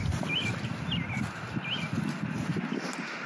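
Soft, irregular footsteps through grass with a faint low wind rumble, while a bird gives four short, curling chirps in the first half.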